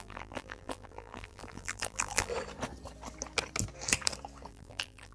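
Close-miked chewing of a mouthful of food: quick, irregular wet clicks and smacks. In the second half a plastic water bottle crackles as it is handled and its cap twisted.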